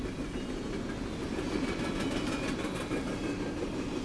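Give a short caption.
Double-stack intermodal freight cars rolling past at steady speed: a continuous heavy rumble of steel wheels on rail, with clickety-clack over rail joints and faint high wheel squeal.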